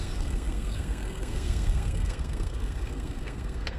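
A Brompton folding bicycle rolling along a concrete footbridge: a steady low rumble, with a few light clicks near the end.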